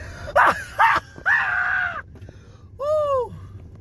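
A man laughing hysterically in high-pitched shrieks: a couple of short yelps, a long held squeal, then one rising-and-falling whoop about three seconds in.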